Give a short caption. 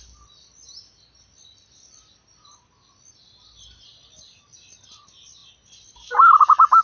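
Zebra dove cooing.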